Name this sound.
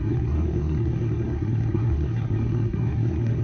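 winch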